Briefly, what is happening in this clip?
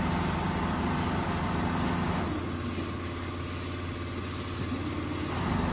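Richpeace four-head CNC sewing machine stitching a quilt pattern through fibre-filled jacket panels: a fast, steady needle clatter over a motor hum.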